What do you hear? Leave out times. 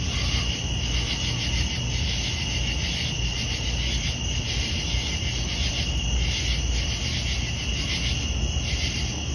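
Chorus of night insects: a steady high-pitched trill with rhythmic pulsing chirps, over a low rumble.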